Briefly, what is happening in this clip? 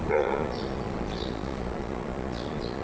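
A dog barking.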